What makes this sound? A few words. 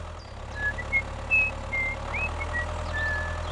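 tractor engine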